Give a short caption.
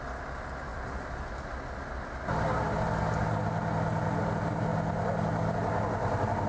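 Fire trucks' diesel engines idling steadily, the sound shifting abruptly several times.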